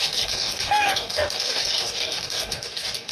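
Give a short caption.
A chihuahua's claws scrabbling and skittering on a wooden floor as it strains to pull its coat free of a cat's grip, a dense scratchy patter.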